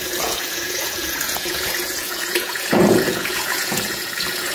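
Tap water running steadily into a steel basin while small kothimba melons are rubbed and swished by hand in the water, with one brief louder burst about three seconds in.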